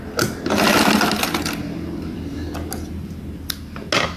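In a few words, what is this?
sewing machine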